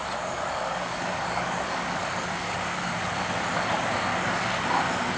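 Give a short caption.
Steady outdoor background noise.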